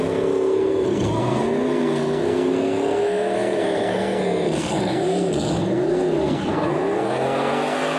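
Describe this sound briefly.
Formula Offroad hill-climb buggy engines revving hard under full throttle while the tyres spin in loose dirt.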